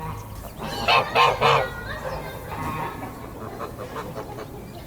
Via 1° Maggio, Bernate VA, Italia - La comunita di oche